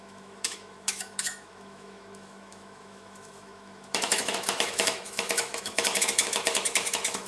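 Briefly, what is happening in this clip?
Two metal spatulas chopping pomegranate seeds on a stainless-steel rolled-ice-cream cold plate: a long, fast run of sharp metal clacks, a stretch of scattered slower taps.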